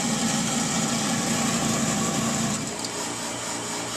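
Motorized target carrier of an indoor range running steadily as it brings a paper target back to the shooting booth. About three seconds in the motor sound changes and a lower steady hum carries on.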